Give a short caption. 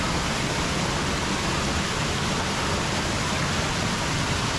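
Waterfall pouring over a rock ledge onto the rocks and pool below: a loud, steady rush of falling water with no let-up.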